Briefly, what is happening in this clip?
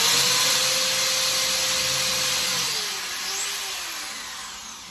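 Corded electric drill with a thin 2–3 mm common bit boring a pilot hole for a screw into the edge of an MDF drawer panel.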